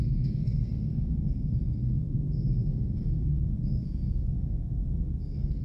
Charleroi, Belgique - Common Redstart
Into the 'AGC Roux' abandoned factory, an angry Common Redstart, longly shouting on different places of a wide hall.
Charleroi, Belgium